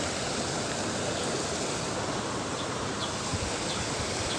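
Steady hiss of water flowing in a concrete irrigation channel, with a few faint scattered ticks.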